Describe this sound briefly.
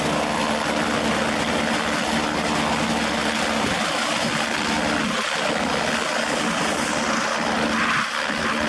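MBB Bo 105 helicopter running on the ground with its main rotor turning: a steady engine and rotor noise with a constant hum and a thin high-pitched turbine whine.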